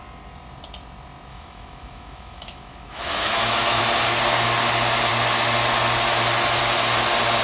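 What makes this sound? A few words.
laptop fan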